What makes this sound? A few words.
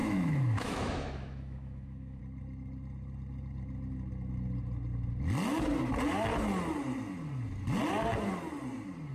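car exhaust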